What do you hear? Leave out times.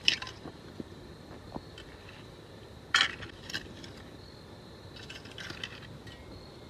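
Hard rake scraping through loose clay soil to cover seed rows: six short gritty scraping and crunching strokes at uneven intervals.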